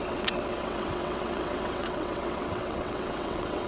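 Car engine idling, heard from inside the cabin as a steady hum, with one short click about half a second in.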